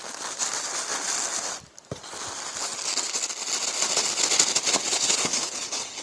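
Tissue paper rustling and crinkling as it is pulled open by hand to unwrap a package, with a brief pause about one and a half seconds in.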